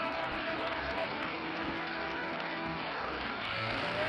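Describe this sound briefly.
1956 Farmall Cub tractor's small four-cylinder flathead engine running under way, its pitch rising and falling several times as engine speed changes.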